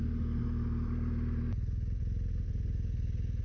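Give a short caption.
BMW R1250GS Adventure's boxer-twin engine running as the bike rides slowly, heard from on board, with the engine speed changing several times.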